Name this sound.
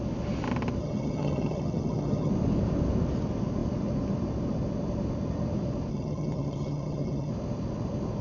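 background rumble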